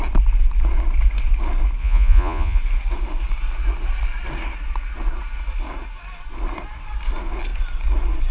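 Wind buffeting a helmet camera's microphone as a mountain bike rolls fast down a rough trail, with scattered knocks and rattles from the bike over the ground.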